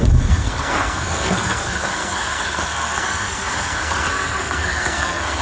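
Hornby OO gauge model locomotive with a flywheel motor running on its track, a steady faint whirr of motor and wheels on the rails. A low thump of handling comes just after the start.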